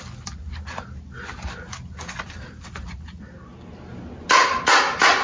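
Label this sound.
mallet and chisel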